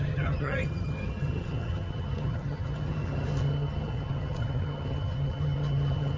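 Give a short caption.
Big-rig diesel engine idling with a steady low rumble.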